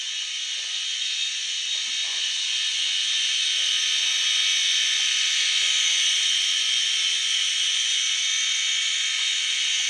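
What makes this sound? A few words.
model helicopter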